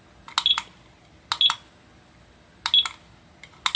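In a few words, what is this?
battery charger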